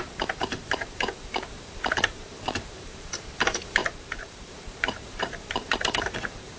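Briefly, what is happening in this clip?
Typing on an Atari 65XE computer's keyboard: irregular runs of key clicks broken by short pauses.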